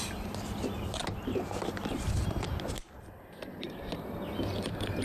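Clear plastic compartment tackle box being handled and shut: a handful of sharp plastic clicks and knocks as the lid closes and latches, the loudest about two and a half seconds in, over a low steady rumble.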